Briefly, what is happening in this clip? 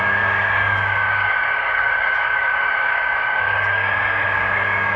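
Battery-powered HO-scale Walthers GP15-1 diesel locomotive running, its small electric motor and gears giving a steady high whine over a hiss and a low hum.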